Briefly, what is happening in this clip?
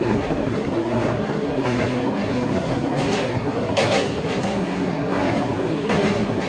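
Passenger train running over a steel truss railway bridge: a loud, steady rumble of wheels on rail with irregular clicks and clacks.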